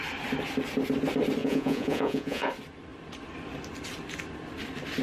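Brisk rubbing strokes on a painted frame piece, scrubbing fresh paint off to give it a chipped look. There is a sharp knock about two and a half seconds in, then softer, quieter rubbing.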